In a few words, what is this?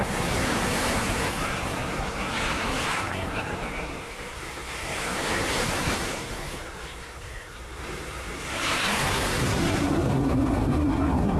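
waves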